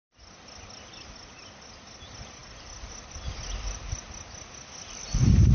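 An insect chirping in a steady, rapid train of high pulses, several a second, over a faint outdoor background. A loud low rumble comes in near the end.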